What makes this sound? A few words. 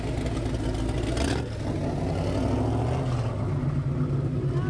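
car engine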